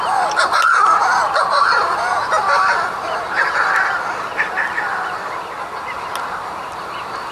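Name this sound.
Manx shearwater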